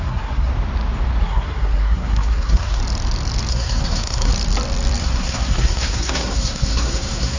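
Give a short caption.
Outdoor park ambience.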